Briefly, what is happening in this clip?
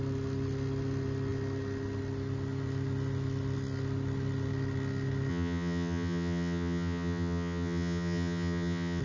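Jewellery bangle-cutting machine running steadily, its motor and spindle giving a constant hum with a whir, with a gold bangle spinning on the chuck.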